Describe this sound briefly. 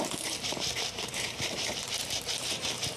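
Salt poured from a plastic container into a striped bass's belly cavity and packed in by hand to cure the fish: a steady gritty crackle of grains.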